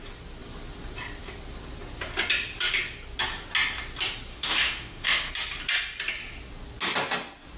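Light metal-on-metal clicks and taps, about a dozen at uneven intervals beginning about two seconds in, as a snap ring is worked out of its groove inside an RE7R01A automatic transmission case.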